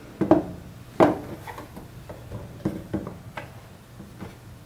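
Light clicks and knocks of the plastic walls of a model building kit being handled and set down on its base plate on a cutting mat. Two sharper knocks about half a second and a second in, then a scatter of lighter taps.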